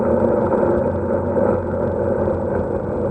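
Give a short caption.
An octocopter's eight electric motors and propellers spinning steadily at idle while the drone still sits on the ground, heard close up through its onboard camera, with a thin high whine over the hum.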